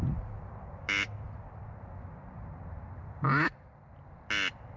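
Duck quacks: four short, loud calls, the strongest about three and a half seconds in and right at the end, each with a falling pitch.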